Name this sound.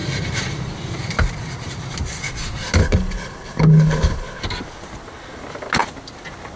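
knocks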